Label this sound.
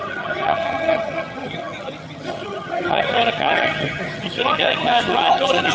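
voices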